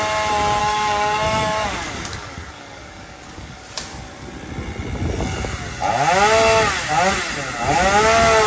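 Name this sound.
chainsaw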